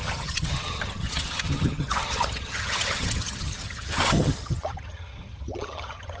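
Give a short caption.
Water splashing and sloshing around a person wading through shallow water, irregular and uneven.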